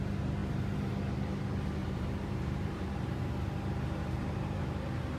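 Steady low mechanical hum with a constant low droning tone, unchanging throughout.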